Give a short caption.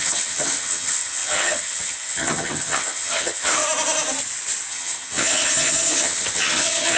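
Goats bleating, several calls one after another through the pen.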